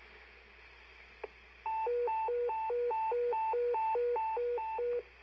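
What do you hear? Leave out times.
Fire dispatch tones over a scanner radio.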